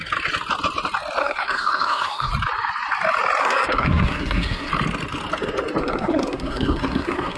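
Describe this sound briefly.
Mountain bike rolling down a dirt trail: tyres on the ground with a steady rush and many small rattles and clicks from the bike.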